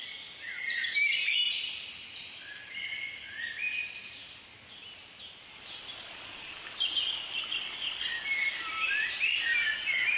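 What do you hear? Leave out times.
Several songbirds singing, short chirping and warbling phrases overlapping one another throughout.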